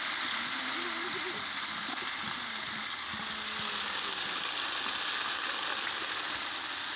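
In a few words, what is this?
cooking pot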